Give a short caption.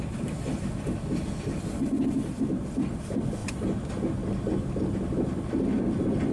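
Covered hopper cars of a freight train rolling past, a steady rumble of steel wheels on the rails with occasional sharp clanks.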